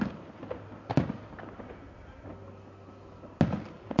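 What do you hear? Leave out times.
Aerial fireworks going off: five loud bangs at uneven intervals, each with a short echoing tail, and fainter pops between them.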